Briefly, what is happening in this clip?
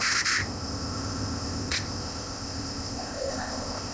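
Cicada giving raspy distress buzzes in short bursts as the cat paws at it.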